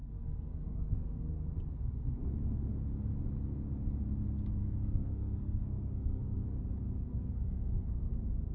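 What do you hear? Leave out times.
1999 BMW E36 M3's S52 inline-six running as the car is driven.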